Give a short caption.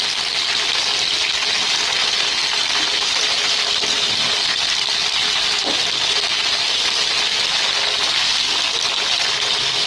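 Cubes of white tofu frying in hot oil in a shallow pan: a steady sizzle.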